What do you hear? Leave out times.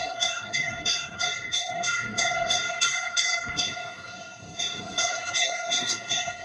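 Toy train's sound system playing a steam-train effect: a steady whistle-like tone over a fast, even chugging beat.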